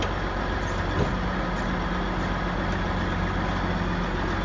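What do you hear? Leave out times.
Heavy diesel truck engine running at a steady speed, with faint clicks and knocks now and then.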